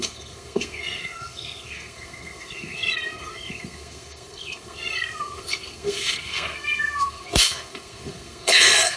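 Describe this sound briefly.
Animal calls: a string of short, high chirps with two longer trills, over a low steady hum.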